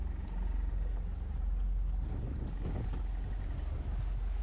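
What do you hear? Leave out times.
Towboat's engine running at idle alongside, a steady low rumble.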